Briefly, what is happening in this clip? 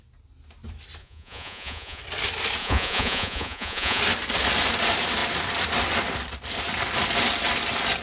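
Packing paper being crumpled and pushed into a cardboard shipping box around wrapped items.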